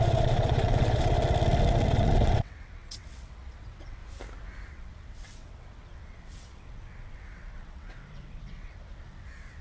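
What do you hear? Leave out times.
Riding a motor scooter, heard from the rider: steady engine drone and wind rush.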